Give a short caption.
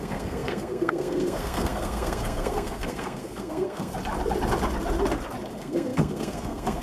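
Domestic pigeons cooing over and over in a low, overlapping chorus while they peck at chopped greens in a tray, with scattered small clicks throughout.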